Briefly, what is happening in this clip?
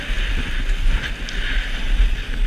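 Wind buffeting a helmet-mounted camera's microphone as a BMX racer rides at speed: a heavy low rumble under a steady hiss.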